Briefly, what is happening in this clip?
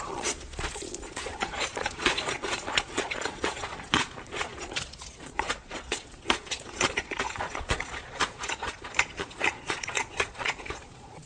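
A person biting into and chewing dumplings: a dense run of sharp clicks and smacks from the mouth.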